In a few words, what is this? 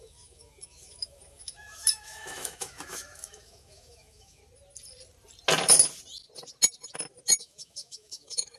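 metal parts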